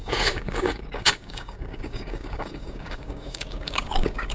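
A forkful of instant noodles slurped and chewed with the mouth open, close to the microphone, with short wet mouth noises and a few sharp clicks of a metal fork.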